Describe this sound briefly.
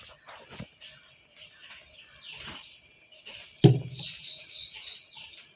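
Rustling and crinkling of banana-leaf cups being handled and tied shut with string.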